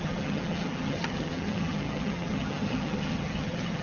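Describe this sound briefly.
A steady low mechanical hum, with faint light clicks scattered through it.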